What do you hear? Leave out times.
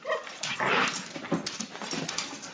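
Two huskies play-fighting.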